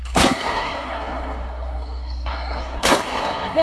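Two shotgun shots about two and a half seconds apart, each followed by a trailing echo: a report pair of clay targets being shot at.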